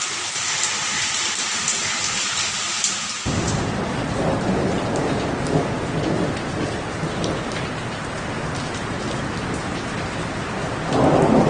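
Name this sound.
thunderstorm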